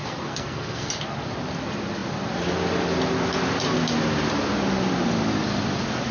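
A few light metallic clicks of a hand tool working on the motorcycle's engine cover bolts, over steady background noise. A louder humming drone swells and fades again through the middle.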